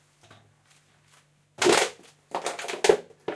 CRUSHING PLASTIC BOTTLES
Plastic bottles being crushed underfoot and placed in recyling bin
crackle, crunch, rustle